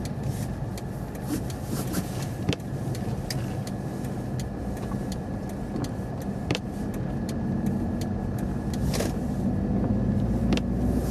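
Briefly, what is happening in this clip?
Car driving on a snow-covered road, heard from inside the cabin.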